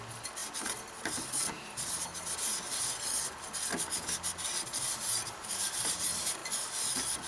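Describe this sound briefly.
A hand spinning a Midwest Industries aluminium free-float handguard onto its threaded barrel nut: quick, repeated dry rubbing and scraping strokes of palm on the slotted rail as it turns on the Loctite-coated threads.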